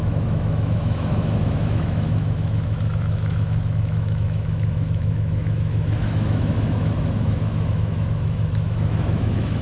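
Steady, unchanging low drone of an engine running at idle. About six seconds in, tea pours from a kettle through a strainer into a cup over the hum.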